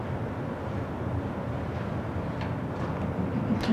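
Steady room noise: an even low rumble and hiss with no distinct events.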